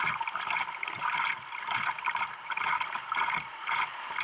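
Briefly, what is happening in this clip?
Kayak running flood-swollen whitewater: a steady rush of water with irregular splashes against the hull, and a few sharper, louder splashes as waves break over the bow.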